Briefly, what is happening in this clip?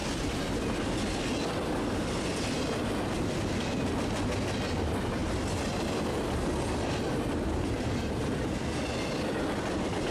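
A train rolling past close by on the BNSF Chicago Subdivision, its cars giving a steady loud rumble throughout. Over it runs a regular clickety-clack of wheels striking rail joints.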